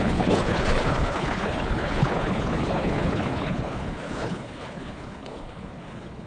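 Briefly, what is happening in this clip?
Ocean surf washing in over a rocky shoreline, with wind buffeting the microphone.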